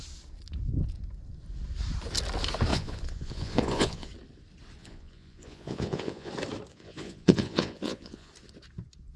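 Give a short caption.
Scattered knocks, clatter and rustling of handling aboard a small outrigger fishing boat.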